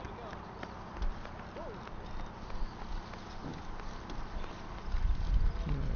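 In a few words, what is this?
voices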